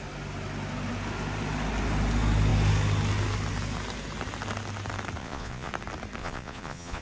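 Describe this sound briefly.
A motor vehicle passing slowly.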